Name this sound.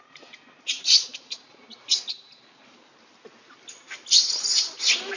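baby monkey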